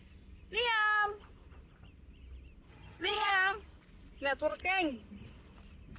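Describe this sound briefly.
A toddler's high-pitched squeals.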